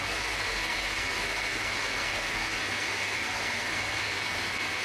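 Batter-coated chicken pieces deep-frying in hot oil in a pan: a steady, even sizzle.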